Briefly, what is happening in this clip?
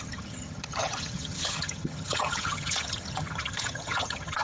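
Hands splashing and sloshing through shallow muddy water while groping for fish, in irregular bursts of different lengths.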